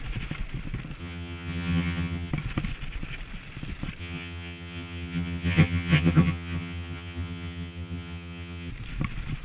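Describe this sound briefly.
Mountain bike ridden fast over a dirt forest trail.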